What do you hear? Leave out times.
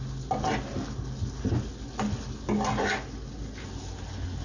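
Metal spoon stirring and scraping shrimp and vegetables in a frying pan: a string of irregular scrapes and knocks against the pan.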